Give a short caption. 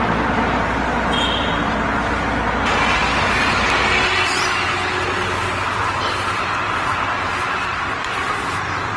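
Motor vehicle engine and road noise, a broad rumble with a low hum that gradually fades as it moves away.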